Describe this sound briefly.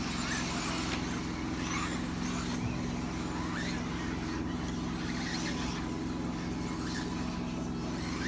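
Radio-controlled four-wheel-drive race cars running on the track, their sound rising and falling as they pass, over a steady low hum.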